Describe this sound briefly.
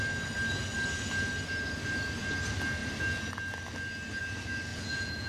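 Train of iron-ore hopper cars rolling past: a steady low rumble of steel wheels on rail, with a constant high-pitched tone over it.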